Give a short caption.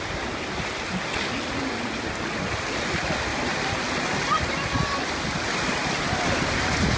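Ocean surf washing over black lava rocks at the shoreline: a steady rush of water, with a few faint distant voices.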